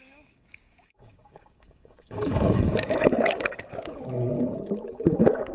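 Close, muffled water splashing and bubbling heard from underwater, starting suddenly and loud about two seconds in after a quieter opening, with sharp clicks and pops through it.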